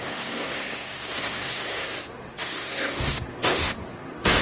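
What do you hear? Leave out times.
Compressed-air spray gun spraying paint.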